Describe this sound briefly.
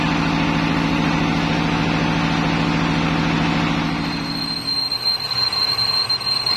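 Metal lathe turning a steel pin, the tool cutting with a steady machine drone and a dense cutting noise.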